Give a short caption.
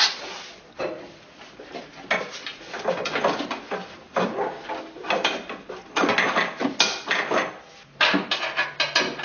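A BMW 540i's cut-free stock rear muffler rubbing, scraping and knocking as it is worked loose from its brackets and lowered on a jack stand.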